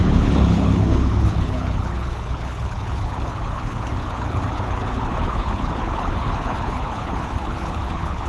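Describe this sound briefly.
Brook water running through a small waterfall, a steady rushing hiss.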